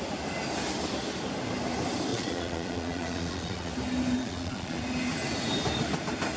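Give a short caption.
Double-stack intermodal well cars of a freight train rolling past.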